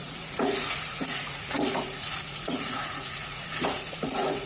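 Wooden spatula scraping and stirring cauliflower florets through thick masala in a kadai, in irregular strokes about once or twice a second, over a faint sizzle of frying: the cauliflower is being sautéed in the spice paste.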